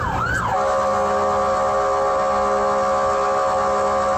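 Fire truck's siren heard from inside the cab, sweeping in quick rising wails, then switching less than a second in to a loud, steady, held blaring tone of several notes at once.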